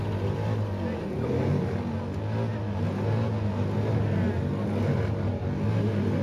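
Classic motorcycle engines running, blipped so that their pitch rises and falls over and over, above a steady low engine hum.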